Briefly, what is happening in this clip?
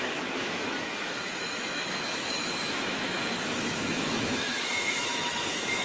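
Double-stack intermodal container train rolling past on well cars, its steel wheels squealing in several steady high-pitched tones over the rolling rumble.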